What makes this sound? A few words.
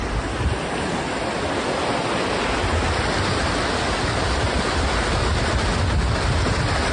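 stream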